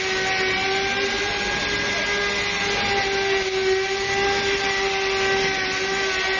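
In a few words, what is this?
angle grinder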